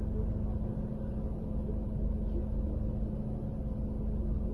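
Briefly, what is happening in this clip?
Steady low hum of a car idling, heard from inside its cabin, with one constant droning tone and no change throughout.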